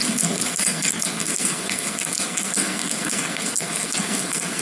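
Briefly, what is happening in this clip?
A domestic cat eating soft poultry pâté, licking and chewing with a quick, irregular run of small smacking clicks.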